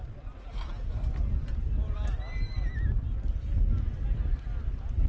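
Horses on a dirt field: one horse whinnies, a wavering call about two and a half seconds in, over a steady low rumble and a few faint hoof knocks.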